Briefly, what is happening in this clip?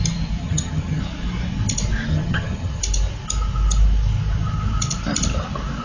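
Computer mouse buttons clicking about a dozen times, several as quick double clicks, over a low steady hum.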